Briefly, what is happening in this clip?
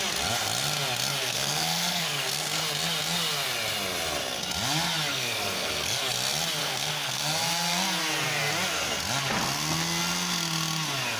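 Husqvarna 540 XP chainsaw cutting tree limbs.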